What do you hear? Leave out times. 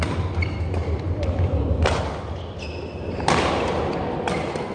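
Badminton racket strings striking a shuttlecock during a doubles rally: sharp cracks at irregular intervals, echoing in a large hall, with voices underneath.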